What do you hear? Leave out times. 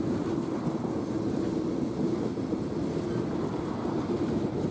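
Freight train of tank cars crawling past at very low speed: a steady, loud rumble of steel wheels and couplers on the rails.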